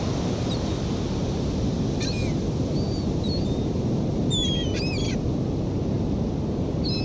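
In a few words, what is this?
gull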